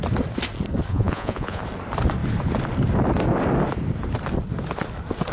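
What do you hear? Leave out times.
An event horse's hooves beating on turf in a fast, continuous rhythm at the gallop, heard close up from the rider's helmet.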